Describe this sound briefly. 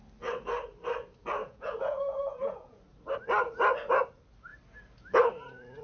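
Kishu dogs barking and yipping in quick runs of short, fairly high-pitched barks, with a couple of longer whining cries.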